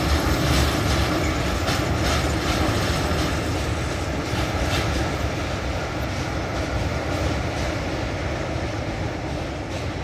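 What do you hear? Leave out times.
Freight train of tank wagons rolling past, the wheels clicking steadily over rail joints with a heavy rumble.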